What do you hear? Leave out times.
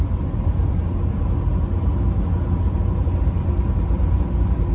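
Truck cab on the highway: a steady low drone of engine and road noise.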